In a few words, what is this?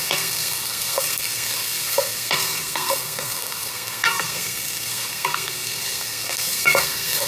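frying meat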